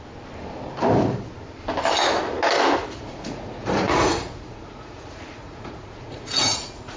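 Kitchen handling noises: about five separate short clatters and knocks a second or two apart, the loudest a sharp knock about three and a half seconds in, over a quiet room.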